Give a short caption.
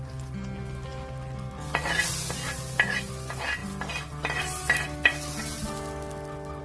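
Hot oil tempering with dried red chillies and curry leaves sizzling as it is tipped from a pan onto curry and scraped out with a wooden spatula, the spatula knocking against the pan several times.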